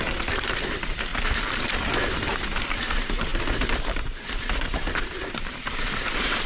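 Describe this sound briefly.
Mountain bike riding fast down rocky singletrack: tyres crunching and rattling over wet rocks and gravel.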